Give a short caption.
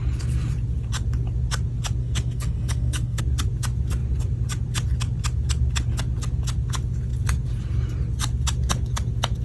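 Hand crafting work on small paper pieces.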